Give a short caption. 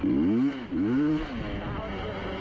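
2023 KTM 300 EXC two-stroke single-cylinder engine being ridden hard on a dirt trail, its pitch rising and falling again and again with the throttle and gear changes, with several sharp revs up.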